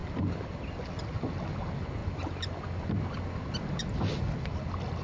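Open-water noise around a bass boat: wind and choppy water against the hull. A few light clicks and knocks on the boat, the loudest about four seconds in.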